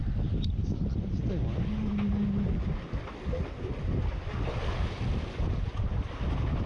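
Wind buffeting the microphone with a heavy low rumble, over sea waves washing against the rocks and tetrapods of a breakwater; the wash grows more noticeable in the second half. A short low steady hum sounds for about a second, one and a half seconds in.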